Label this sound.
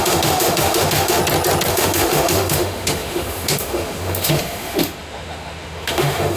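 embroidery machine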